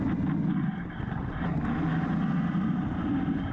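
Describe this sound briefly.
Motorcycle on the move: steady engine and road noise, with wind rushing over the camera's microphone.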